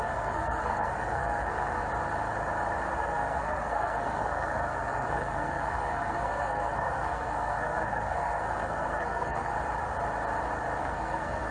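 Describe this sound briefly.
Jet boat engine running steadily under way, with water noise from the hull.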